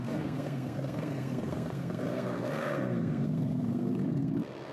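Race-prepared motorcycle engine running close by, revved so its pitch rises and falls around the middle; the loud running drops away sharply near the end.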